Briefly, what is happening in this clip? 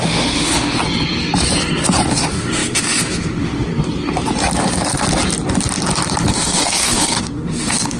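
Foil-wrapped trading card packs and a cardboard box being handled: irregular crinkling and rustling of the pack wrappers with small clicks and scrapes of cardboard.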